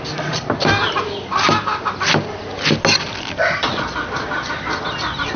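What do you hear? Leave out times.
Cooking clatter: sharp knocks and clicks of utensils against metal bowls, several in quick succession.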